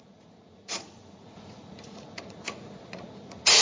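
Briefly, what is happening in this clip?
Cordless mini impact wrench hammering, undoing the brake caliper slider bolts. It runs in three bursts.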